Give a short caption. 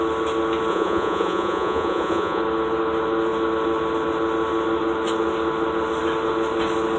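Cummins ISL diesel engine of a 2007 Gillig Low Floor bus, heard from inside the cabin, running steadily with a strong two-note whine over its drone. The odd, 'funky' sound is the sign of an engine fault that was later repaired.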